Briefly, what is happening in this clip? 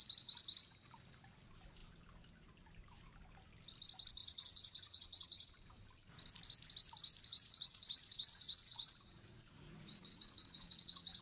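Minivet (mantenan gunung merah) singing its rolling trill.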